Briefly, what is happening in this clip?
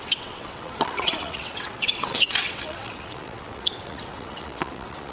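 Tennis ball struck by rackets and bouncing on a hard court during a doubles rally.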